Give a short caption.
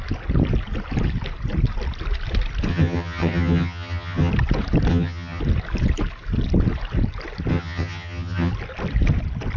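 Wind buffeting the microphone in uneven gusts, over water washing and lapping against a wooden boat's hull as it moves along the river.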